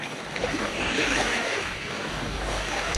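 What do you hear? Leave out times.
Small waves lapping on a pebble shore in slow swells, with wind rumbling on the microphone and a few sharp clicks.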